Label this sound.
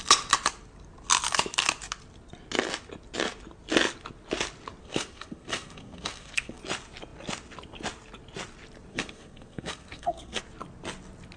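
cat, chewing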